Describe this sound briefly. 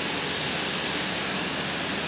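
Boeing 787-8's twin Rolls-Royce Trent 1000 turbofans at taxi power, a steady rushing hiss as the airliner rolls past.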